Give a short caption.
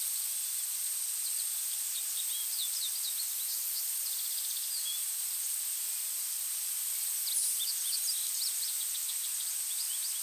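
Forest ambience: a steady high-pitched insect drone.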